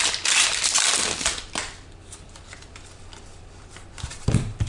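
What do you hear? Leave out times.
Football trading cards being handled: card stock sliding and flicking against itself as the cards are sorted through, in several short stretches of rustling.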